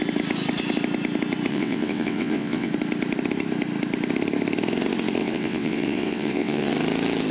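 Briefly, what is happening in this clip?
Quadra 75cc two-stroke gasoline engine of a giant-scale radio-control Bf 109-E model running steadily just after being started.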